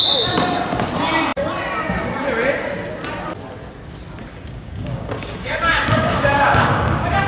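A referee's whistle blows once, briefly, just after the start, stopping play. Voices of players and spectators follow, with a basketball bouncing on the gym floor.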